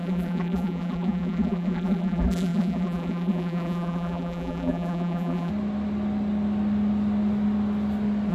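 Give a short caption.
A steady mechanical hum holding one low pitch.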